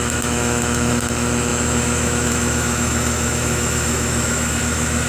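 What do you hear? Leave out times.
TIG welder arc buzzing steadily while a worn steel shaft is built up with silicon bronze brazing.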